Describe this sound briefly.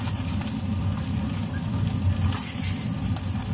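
Food sizzling in a large pot on a gas burner.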